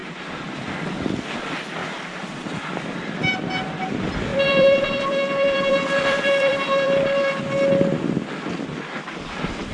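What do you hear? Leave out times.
Specialized Turbo Levo electric mountain bike rolling down a snowy trail, with a steady rush of wind on the microphone and rattle from the bike over the bumps.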